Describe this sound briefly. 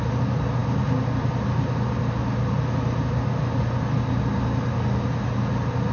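Steady low electrical or mechanical hum with faint hiss, unchanging throughout.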